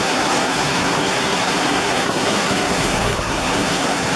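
A river in flash flood: fast, muddy floodwater rushing and churning with a loud, steady rush of noise. The level dips briefly just before the end.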